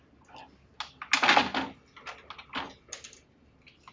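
Small plastic clicks and taps of LC APC fibre pigtail connectors being handled and pushed into the adapters of a plastic fibre tray, with one louder, longer scraping rustle about one and a half seconds in.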